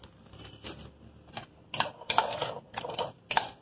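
Metal spoon stirring wet ceviche in a bowl, clicking and scraping against the bowl's sides in an irregular run of sharp clicks, busiest in the second half.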